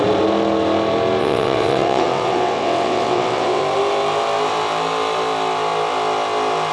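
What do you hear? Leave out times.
Small-block gasoline V8 of a modified pulling truck running at high revs under the load of a weight-transfer sled.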